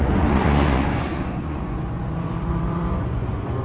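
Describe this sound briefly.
A humming drone from the film's soundtrack, made of several steady layered tones, swells up and fades away.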